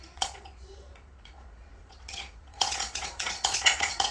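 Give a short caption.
Small stones clicking and clattering together: scattered clicks.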